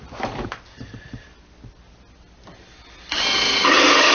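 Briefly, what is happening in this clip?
Cordless drill driving a 44 mm hole saw into wood.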